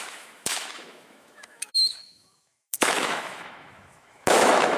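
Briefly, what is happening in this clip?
Fireworks crackling.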